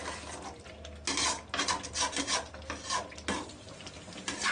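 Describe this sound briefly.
Metal spatula stirring chicken in thick, wet masala gravy in a large aluminium pan.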